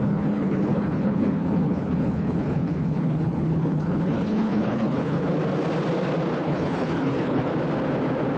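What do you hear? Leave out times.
BMW race car engine revving hard through a slalom, its pitch climbing and dropping again and again as the throttle comes on and off.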